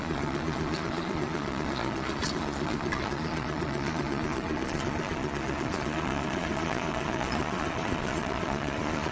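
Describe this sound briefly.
Trailer concrete mixer pump running steadily while mixing and pumping concrete, its engine and machinery giving an even mechanical din. A few sharp clicks sound over it.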